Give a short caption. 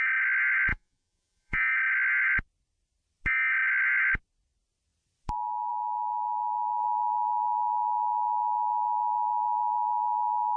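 Emergency Alert System tones.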